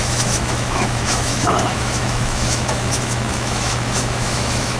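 Paintbrush spreading POR-15 rust-preventive coating over welded steel floor pans: soft, repeated scratchy brush strokes, over a steady low hum.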